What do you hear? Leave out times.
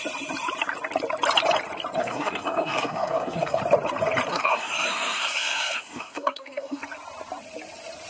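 A scuba diver's exhaled air bubbling out of the regulator underwater, in two long gurgling rushes.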